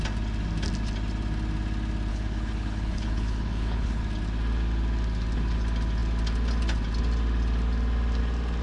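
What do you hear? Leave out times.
Volvo EC25 mini excavator's diesel engine running steadily while it digs a trench, its tone wavering slightly as the hydraulics take load.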